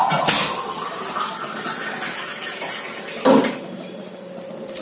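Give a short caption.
Water running into a steel mixer-grinder jar, with knocks and clatter of kitchen utensils.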